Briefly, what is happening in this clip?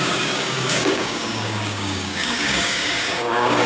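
Breville centrifugal juicer's motor running with a steady whine. Its pitch sags and recovers several times as greens are forced down the feed chute with the pusher.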